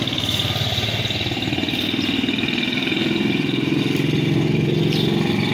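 A small engine running with a fast, even firing pulse, growing louder from about two seconds in and loudest around five seconds before easing off.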